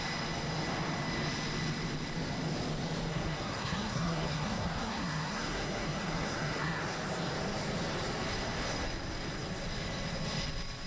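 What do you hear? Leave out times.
EA-18G Growler's twin General Electric F414 turbofan jet engines at taxi power: a steady high whine over a heavy rumble.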